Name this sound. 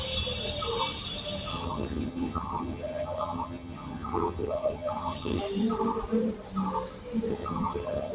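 pencil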